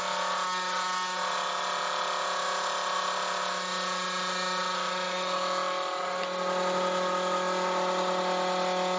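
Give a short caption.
Small CNC router spindle running steadily while milling carbon fiber sheet.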